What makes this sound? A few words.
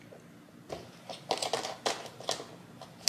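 containers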